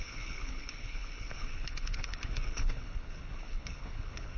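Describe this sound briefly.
Mountain bike riding over a dirt trail: wind rumbling on the camera microphone over tyre and bike noise.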